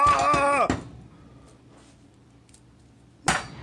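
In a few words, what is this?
tin can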